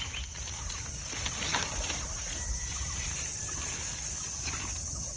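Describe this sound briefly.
Outdoor ambience: a steady high hiss.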